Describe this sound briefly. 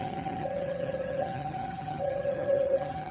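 Railway level-crossing warning alarm sounding a steady two-tone hi-lo signal.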